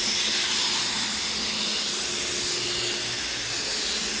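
High-pressure washer lance spraying a jet of water onto a Nami Burn-E electric scooter: a steady hiss of spray, with a faint steady hum underneath.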